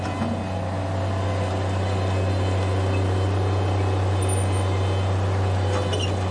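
Bobcat MT85 mini track loader's diesel engine running at a steady pitch while the loader raises and tips its bucket. A constant low hum, with a few faint clicks near the end.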